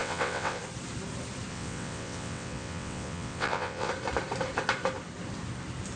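Stainless sauté pan shaken and tossed on a gas range, two bouts of rapid metal clattering about four seconds apart, over the steady sizzle of food frying in the pan.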